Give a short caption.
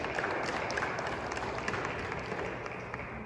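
Congregation applauding.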